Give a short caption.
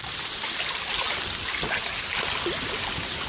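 Open-air ambience dominated by wind rumbling on the microphone, with faint scattered clicks.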